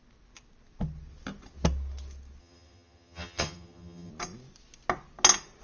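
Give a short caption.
Scattered light metallic clicks and clinks: jewellery pliers closing a small jump ring, and metal leaf charms, chain and beads knocking together as the necklace is handled and laid down.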